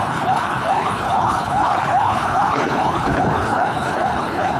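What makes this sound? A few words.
siren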